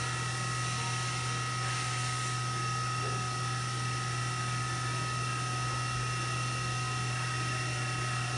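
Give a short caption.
2003 Fadal 4020HT CNC vertical mill running: a steady low hum with a constant high whine, while its table traverses under the spindle.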